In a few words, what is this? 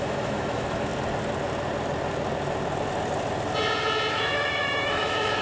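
fire engine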